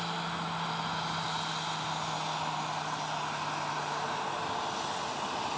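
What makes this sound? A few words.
jet engine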